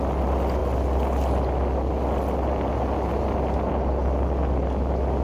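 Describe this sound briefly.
Steady low rumble of a coaching launch's outboard motor running, with wind buffeting the microphone.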